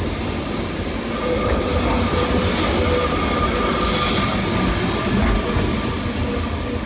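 Yellow Lisbon Remodelado tram running past on street rails, a steady rolling noise that builds as it comes close, with a faint steady whine and two sharp clicks of the wheels over the track near the end.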